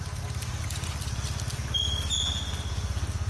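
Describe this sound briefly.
Outdoor ambience: a steady low rumble with a fluttering edge.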